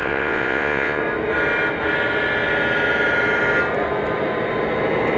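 Lionel Legacy O-gauge model diesel locomotives, their onboard sound system blowing a diesel horn that breaks off about half a second in, then sounds again until about three and a half seconds in. Under it is the steady rumble of the engine sound and the wheels rolling on the track.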